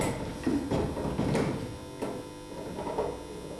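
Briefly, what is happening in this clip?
A handful of knocks and clunks as a device on a cord is picked up and handled on a wooden ledge, over a steady electric hum.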